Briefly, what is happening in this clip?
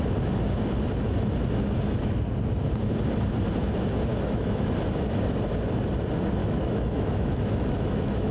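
Cabin noise inside an E5 series Shinkansen car running at speed: a steady, loud rumble of wheels, track and passing air, heaviest in the low end.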